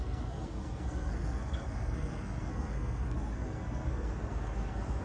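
Steady noise of a small motor yacht cruising: its engine running under the rush of wind and water, heaviest in the low end.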